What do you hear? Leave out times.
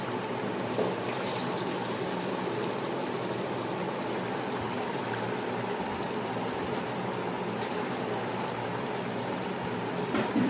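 Water poured by the tumblerful from a steel tumbler into an electric rice cooker's pot of hot chicken gravy, a steady pouring and splashing sound, with a few brief knocks of the tumbler along the way.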